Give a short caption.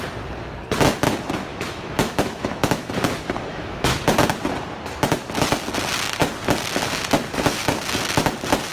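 Fireworks display with shells bursting overhead. A few separate loud bangs come first.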